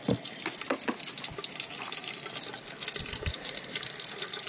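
Wood cooking fire under an aluminium pot, hissing steadily with a few sharp crackles in the first second and a dull knock a little past the middle.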